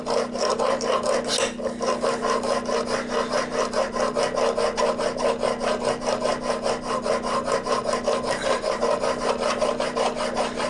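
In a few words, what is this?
diamond sharpening plate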